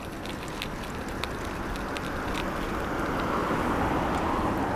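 Street traffic heard from a moving bicycle: a vehicle passes, swelling from about two seconds in and easing off near the end, over a steady low rumble. A few light clicks come in the first three seconds.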